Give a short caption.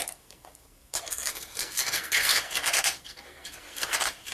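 Marbles running through a GraviTrax marble run: rolling along plastic track and metal rails with clicks and clacks as they drop onto and knock against the pieces.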